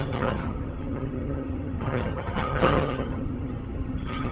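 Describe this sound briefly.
Inside the cab of a Cat 316E L excavator: the diesel engine runs steadily under a hydraulic hum that swells and fades as the controls are worked.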